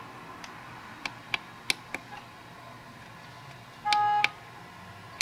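Push buttons on an iMAX B6 LiPo balance charger being pressed, giving several short clicks, with the charger's buzzer sounding one beep of about half a second around three and a half seconds in, while the charge settings are stepped through.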